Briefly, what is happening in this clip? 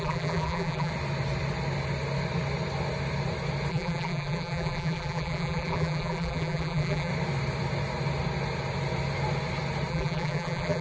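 Metra commuter train standing at the platform, its diesel locomotive running with a steady, unchanging engine hum.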